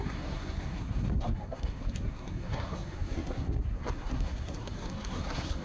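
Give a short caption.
Kayak paddle strokes dipping and splashing in choppy water, with wind buffeting the microphone.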